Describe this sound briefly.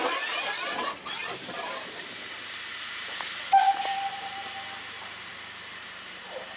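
Polish 'Slask' class 0-8-0T steam tank engine hissing steadily as it runs round its train.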